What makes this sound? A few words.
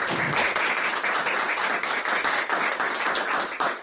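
applause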